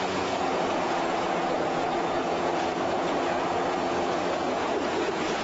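Wheels of a small rail vehicle rolling on 600 mm narrow-gauge track: a loud, steady rumble and rattle of running along the rails. A steady hum underneath fades out about four seconds in.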